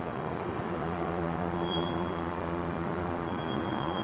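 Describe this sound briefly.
Freight cars rolling past, with steady rail rumble and wheel flanges squealing in short high-pitched tones.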